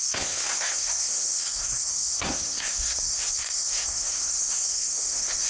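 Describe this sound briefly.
Steady, high-pitched chorus of insects, with a few sharp knocks and scrapes of a shovel working soil and cement powder on gravel.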